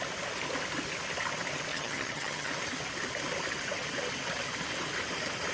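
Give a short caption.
Shallow rocky stream running steadily, water splashing down a small cascade between boulders into a pool.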